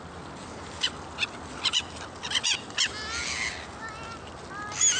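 Gulls calling over a flock being fed bread: a string of short, sharp cries, then several short falling squeals in the second half.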